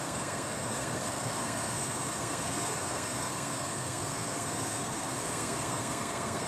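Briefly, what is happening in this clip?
Mil Mi-8 helicopter's twin turboshaft engines and main rotor running, heard as a loud, steady cabin noise in flight.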